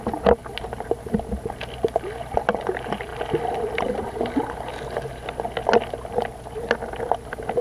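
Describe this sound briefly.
Water sloshing and swirling around a camera held underwater by a swimmer, heard muffled, with irregular sharp clicks and knocks scattered through it, a few of them louder.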